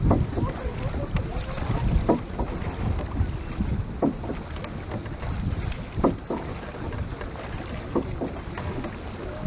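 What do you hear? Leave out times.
Wind buffeting the microphone over water noise aboard a Venetian rowing boat under way.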